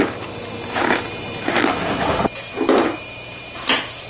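Ice cubes being crunched between the teeth, with a short crunch about once a second, five in all.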